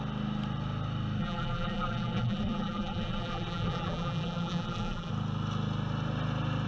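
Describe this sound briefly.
Ride-on lawn mower engine running steadily under load as it cuts grass, with the mower deck's whir.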